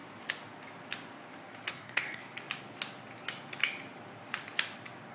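Small plastic toy cars clicking as they are slid and snapped along the tracks of a plastic sliding-block parking puzzle: a dozen or so short, sharp clicks at irregular intervals.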